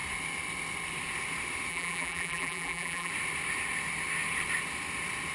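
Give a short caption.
A 100 hp outboard motor driving a rigid inflatable boat at speed: a steady engine note over the rush of the hull through the water.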